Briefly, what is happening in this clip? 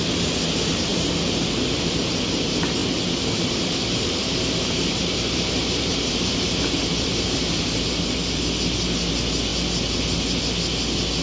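Steady open-air railway platform ambience: a constant low hum and hiss.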